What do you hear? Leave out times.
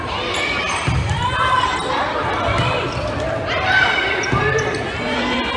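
Indoor volleyball rally in a gym: the ball is struck several times with sharp thumps during play, over players' calls and crowd voices that echo in the large hall.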